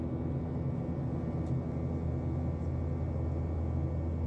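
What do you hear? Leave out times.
Jet airliner cabin noise in flight: a steady low rumble from the wing-mounted turbofan engine and airflow, with a few steady whining tones on top, unchanging throughout.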